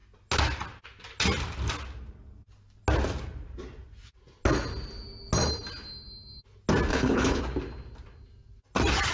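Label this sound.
impacts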